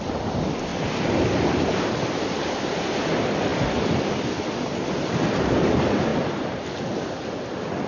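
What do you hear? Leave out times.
Sea waves washing in.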